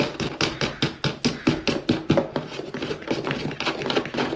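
Quick, even clicking, about five clicks a second, as a panel-mount USB-C socket is fastened into a plastic case lid. The clicks grow fainter a little past halfway.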